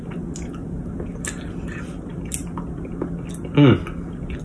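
A person chewing a mouthful of soft, chewy noodles in cheese sauce: faint wet clicks and smacks. About four seconds in there is a short vocal sound from the eater.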